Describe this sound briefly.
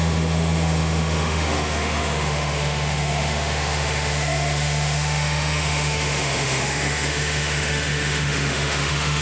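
Four-wheel farm tractor's diesel engine running steadily as it tills a flooded rice paddy with a rear rotary tiller: a loud, deep, even drone.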